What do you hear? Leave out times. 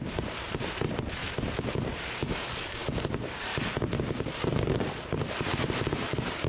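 Fireworks display: a dense, unbroken stream of rapid crackling and popping bursts.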